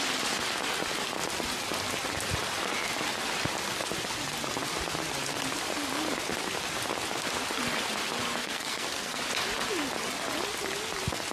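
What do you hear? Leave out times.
Steady rain falling on a pond's surface, an even hiss dotted with many separate drop ticks.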